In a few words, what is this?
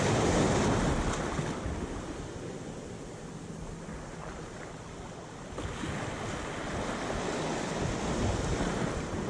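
ocean waves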